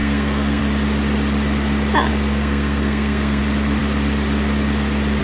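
A steady low hum with a few fixed tones, unchanging throughout, with one brief faint sound about two seconds in.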